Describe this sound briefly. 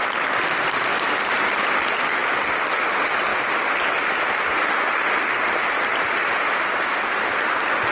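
Audience applauding.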